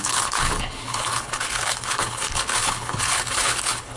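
Thin clear plastic bags crinkling as they are handled and unwrapped, in irregular crackles with the loudest about half a second in.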